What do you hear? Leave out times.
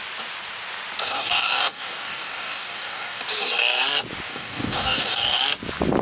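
A cordless drill run in three short bursts, driving fasteners into the wooden roof planks.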